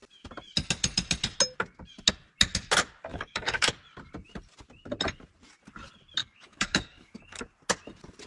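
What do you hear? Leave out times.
Scattered knocks and clicks of wood and tools being handled during framing work.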